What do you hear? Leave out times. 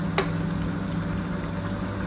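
Prawn stir-fry sauce and noodles simmering in a pan on a gas stove, a steady bubbling over a low steady hum.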